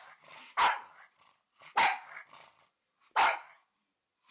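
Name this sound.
dog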